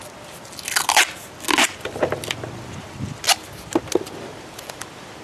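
Duct tape being pulled off the roll and torn: several short ripping sounds over a few seconds.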